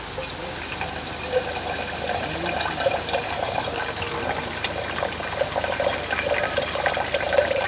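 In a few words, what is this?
water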